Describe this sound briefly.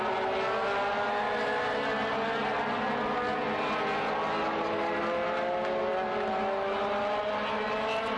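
A motor running without a break, its pitch rising slowly and steadily.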